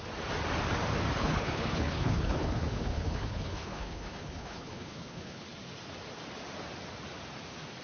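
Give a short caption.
Sea waves breaking on a shore.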